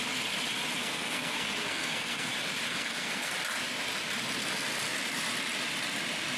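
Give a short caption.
Several battery-powered Plarail toy Shinkansen trains running on blue plastic track: a steady sound of small motors and wheels.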